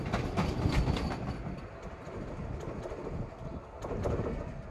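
Vande Bharat Express electric train set passing close by, its wheels clicking rhythmically over the rail joints over a low rumble. The clatter fades after about two seconds.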